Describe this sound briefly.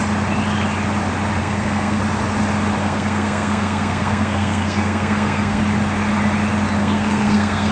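Steady low hum over a constant haze of outdoor background noise, with a few faint ticks.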